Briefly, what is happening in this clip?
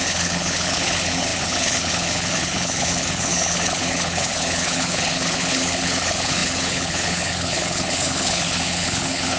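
Airbus H225 Super Puma helicopter starting up, its twin Safran Makila turboshaft engines running and main rotor turning. It makes a loud, steady drone with a high turbine whine that slowly rises in pitch.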